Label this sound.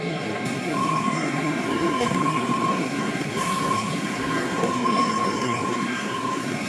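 machinery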